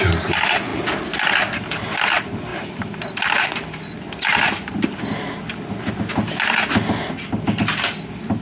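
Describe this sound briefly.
Camera shutter clicking again and again at irregular intervals, over a dozen short, sharp clicks, some in quick pairs.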